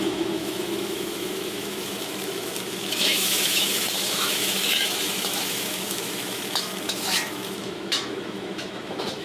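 Beef and shiitake mushrooms sizzling in a wok as a metal ladle stirs and scoops them out, over a steady low hum. A few sharp metal clinks of the ladle against the wok and plate come in the second half.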